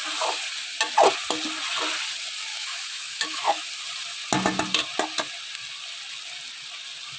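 Chicken pieces sizzling in hot oil in a metal kadai while ginger-garlic paste fries with them. A metal spatula scrapes and clinks against the pan in quick clusters about half a second in and again around four and a half seconds in.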